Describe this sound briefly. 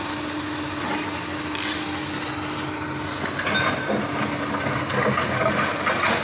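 Komatsu PC200 hydraulic excavator's diesel engine running under load as it swings and moves, with a steady whine that comes and goes.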